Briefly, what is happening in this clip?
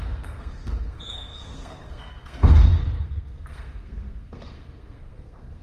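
Table tennis play.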